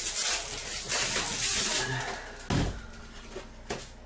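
Trading cards and pack wrappers being handled, rustling and sliding, with one sharp knock a little past halfway.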